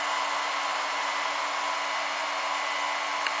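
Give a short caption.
Cooling fans of UnA9 Plus 300 W LiPo balance chargers running steadily while charging a battery: an even whir with a fixed low hum tone.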